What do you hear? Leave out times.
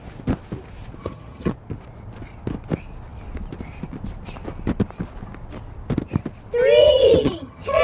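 Children's bare feet and hands landing on folding gymnastics mats in repeated hopping jumps.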